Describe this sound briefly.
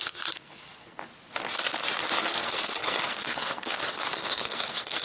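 Clear plastic packaging film crinkling and rustling as a kitten clambers and paws through it in a cardboard box. It comes in irregular spells.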